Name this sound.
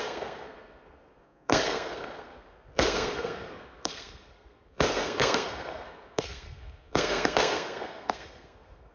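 firework cake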